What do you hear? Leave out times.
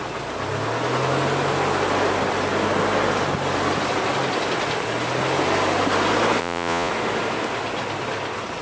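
Off-road 4x4 crawling over a rocky, rutted dirt track, heard from inside the cab: the engine runs low with its pitch shifting, under a constant rattle of the body and suspension.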